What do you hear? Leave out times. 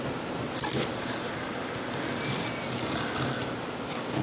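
Fingers handling a paper sticker and planner page as it is peeled up and re-pressed: faint paper rustling and rubbing.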